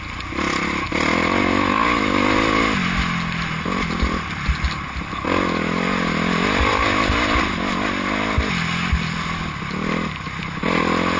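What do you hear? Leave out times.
Motocross bike engine revving up and falling back again and again as it is ridden hard round a dirt track, heard from the rider's helmet with a rush of wind. Sharp knocks come now and then, several of them in quick succession.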